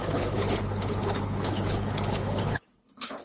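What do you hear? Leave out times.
Swaraj 843 XM diesel tractor driving a 6 ft Jadhao Leyland rotavator through dry stubble.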